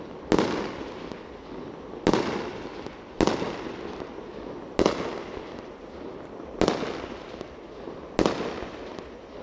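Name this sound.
fireworks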